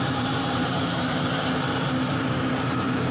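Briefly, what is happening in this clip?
Optical lens edging machine running.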